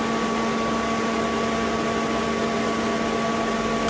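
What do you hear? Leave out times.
TIG welding a stainless steel tube: a steady electrical hum throughout.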